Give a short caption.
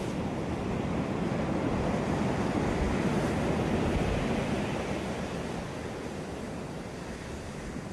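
Ocean surf breaking and washing ashore in a continuous rush. It swells and eases in slow surges.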